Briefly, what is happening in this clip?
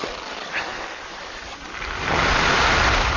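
A few light knocks.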